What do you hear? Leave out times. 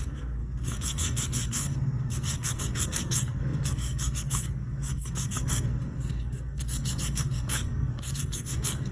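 Hand nail file scraping back and forth across an artificial gel nail extension to shape it, in quick runs of strokes with short pauses. A steady low hum runs underneath.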